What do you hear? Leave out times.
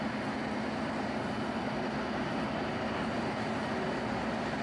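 Diesel machinery of a large crab-fishing boat running steadily, with a constant low hum, over the splash of water pouring from a deck discharge pipe.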